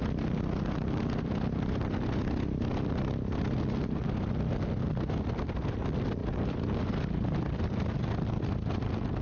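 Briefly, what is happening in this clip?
Yamaha XT660X's single-cylinder engine heard close at the exhaust, running at a steady pace with no marked revving, with wind noise on the microphone.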